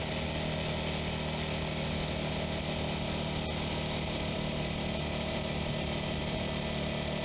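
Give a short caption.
1982 Honda CB400N Superdream's air-cooled parallel-twin engine running on the road, with wind rushing past the fork-mounted microphone.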